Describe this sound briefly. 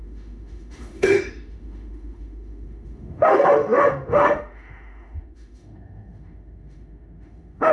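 Dog barking in play over a stuffed toy.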